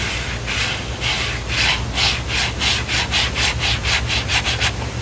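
Water brush scrubbing back and forth across mixed-media sketchbook paper, a run of about fourteen rasping strokes that quicken to about three a second and stop about a second before the end.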